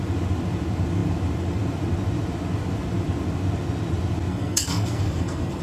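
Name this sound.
wok stirring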